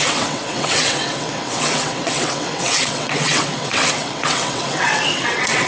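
Rubber spatula folding whipped egg-white sponge batter in a plastic bowl: faint, repeated wet swishes, about two strokes a second, with a few light clicks of the spatula against the bowl around the middle.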